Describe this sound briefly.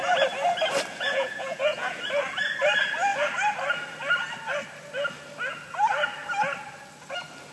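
A pack of hunting hounds baying together on a chase: many short overlapping cries running on without a break.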